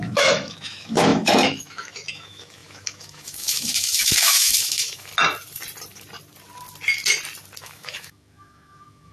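Metal spoon clinking and scraping against a steel pan as paneer cubes are pushed off a plate and stirred into thick gravy, with a few sharp clinks and a stretch of hissing in the middle. The sounds stop about a second before the end.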